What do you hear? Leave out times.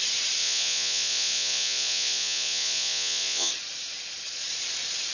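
A spoon clinks and scrapes as minced beef is tipped into a stainless steel frying pan.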